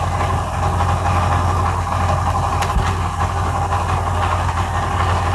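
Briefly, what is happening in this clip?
Steady low background hum.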